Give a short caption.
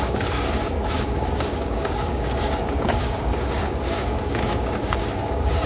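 Raw seasoned chicken wings being tossed by a gloved hand in a bowl: soft, irregular squishing and rubbing over a steady low hum.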